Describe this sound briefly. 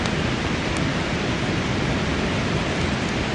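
Wood campfire burning.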